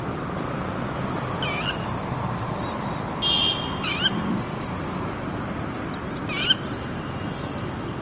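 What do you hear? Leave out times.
Wild birds calling.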